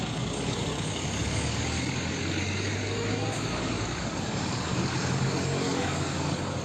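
Large UD Trucks cargo truck driving past, its diesel engine running with a steady low hum under heavy road noise.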